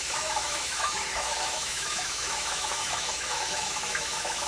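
Cold tap water running into a sink and splashing through a plastic colander, with small wet splashes as blanched water spinach is tossed and rinsed by hand.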